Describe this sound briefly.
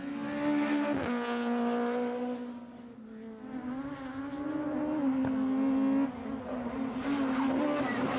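Škoda Fabia MK1 STC-1600 rallycross car racing hard, its 1.6-litre engine revving up and falling back again and again through gear changes and corners.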